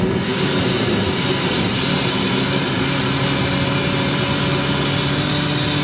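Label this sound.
blender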